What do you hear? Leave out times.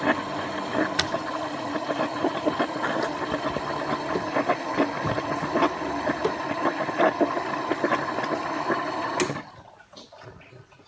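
Bremer Viva fully automatic coffee machine making a cappuccino.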